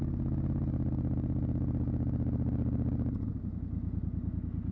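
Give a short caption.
Triumph Scrambler 1200 XC's parallel-twin engine running under way.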